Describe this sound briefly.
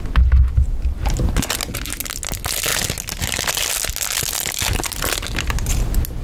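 Crinkling and tearing of a thin clear plastic wrapper as a small plastic spoon is unwrapped close to the microphone.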